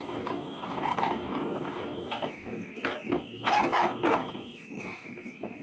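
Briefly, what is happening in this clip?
Small handheld gas torch flame hissing steadily, with a few sharp clicks scattered through it.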